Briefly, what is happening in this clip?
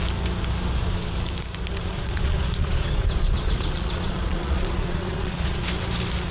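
Honeybees buzzing around a hive, a steady low hum, with a few brief light clicks.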